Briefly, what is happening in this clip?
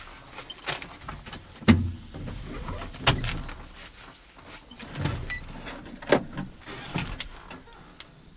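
A new tractor throttle cable being unpacked by hand: plastic and paper packaging rustling, with scattered sharp clicks and knocks from the cable and its metal ends.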